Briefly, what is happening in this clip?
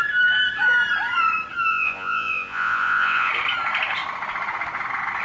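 Young Waterslager canaries singing.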